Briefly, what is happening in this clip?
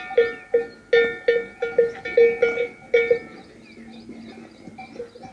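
A cowbell on grazing cattle clanking in quick, irregular clusters, with a couple of short breaks.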